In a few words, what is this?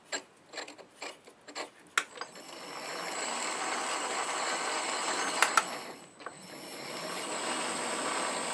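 lathe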